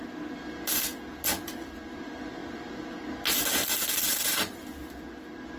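Stick (electrode) arc welding: the arc strikes twice in short spurts, then crackles and sizzles for about a second as a weld is laid on the steel lathe frame.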